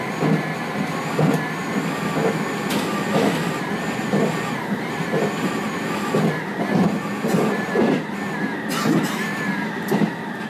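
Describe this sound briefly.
JR 811-series electric train running, heard from inside the driver's cab: a steady high whine throughout.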